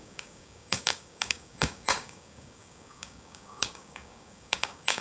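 Small wood fire in a hobo stove crackling: sharp, irregular pops and snaps, a few in quick succession and then short quiet gaps.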